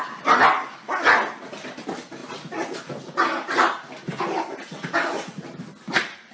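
Small dog barking in a run of short barks, about one every half second to a second, loudest at the start.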